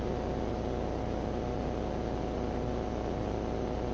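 Steady drone of a CTSW light sport aircraft in level cruise, its Rotax 912 engine and propeller running at constant power, with a faint steady tone through it.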